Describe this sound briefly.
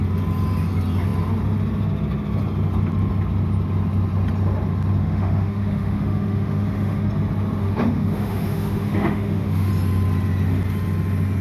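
Long-arm Hitachi UH083 excavator's diesel engine running steadily under working load, with scattered short clanks and knocks from the bucket and boom as it works the ditch bank.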